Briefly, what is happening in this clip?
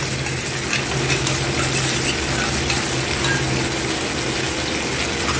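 Vegetables and sauce sizzling in an aluminium kadai while a metal spatula stirs them, scraping and clicking against the pan again and again.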